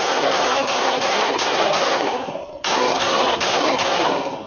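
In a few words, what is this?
handgun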